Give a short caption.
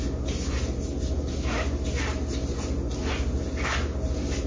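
Gloved hands being wiped with a towel, giving short scattered rustles over a steady low hum.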